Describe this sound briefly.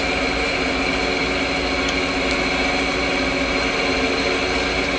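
Steady mechanical hum holding several fixed tones over a low rumble, like a motor or appliance running in a small room, with a few faint clicks scattered through it.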